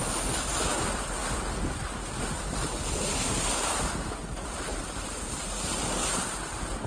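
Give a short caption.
Rushing water of a boat's bow wave mixed with wind buffeting the microphone: a loud, steady hiss that swells and eases irregularly.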